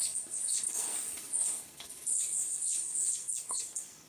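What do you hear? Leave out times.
Small songbirds calling.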